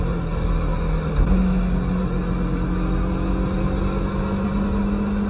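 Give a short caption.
Aprilia Tuono motorcycle engine running on the move, heard from the rider's seat as a steady drone.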